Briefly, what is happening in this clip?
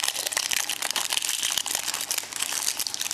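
Foil wrapper crinkling as it is peeled off a chocolate surprise egg.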